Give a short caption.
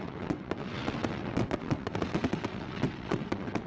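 Fireworks and firecrackers going off without pause.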